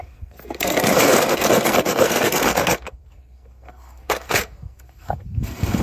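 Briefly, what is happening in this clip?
Hollow plastic ball-pit balls and small toy cars clattering and rustling as a hand rummages through them.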